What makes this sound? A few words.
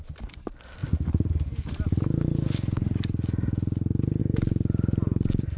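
motorcycle engine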